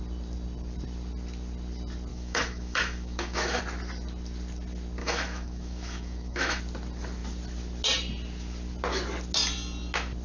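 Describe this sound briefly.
Scattered light clinks and knocks of dishes and utensils while cooked sweet potatoes are peeled by hand.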